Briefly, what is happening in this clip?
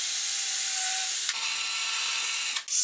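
Cordless drill with a thin twist bit drilling small holes into plywood.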